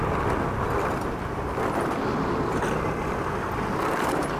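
Steady ride noise from a Honda Activa scooter on the move: a rush of wind and road noise over the engine. A brief louder burst of noise comes about four seconds in.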